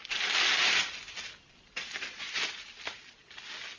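Bubble-wrap packaging bag crinkling and rustling as it is handled, loudest in a burst during the first second, then quieter irregular crackles.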